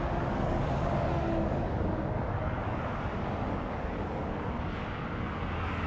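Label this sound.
vehicle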